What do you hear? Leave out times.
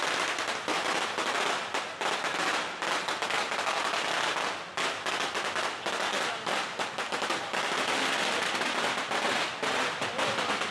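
Strings of firecrackers going off in a loud, dense, rapid crackle, with only a few brief lulls.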